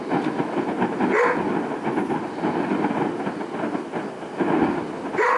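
A dog barking twice, about four seconds apart, over a steady rough background noise.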